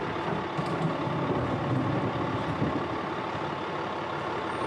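CCC E-Z Pack garbage truck's engine running steadily.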